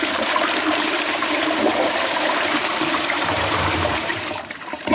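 Toilet flushing: water rushing steadily through the bowl, dying away about four and a half seconds in. A short louder sound comes near the end.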